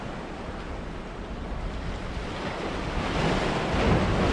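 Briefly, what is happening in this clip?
Waves washing and breaking, with wind buffeting the microphone; the wash swells up louder several times.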